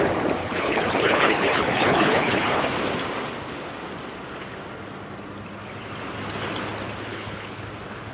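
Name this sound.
waves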